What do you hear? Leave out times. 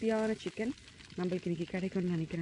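Chicken pieces sizzling on aluminium foil over a charcoal grill, a steady hiss with fine crackle.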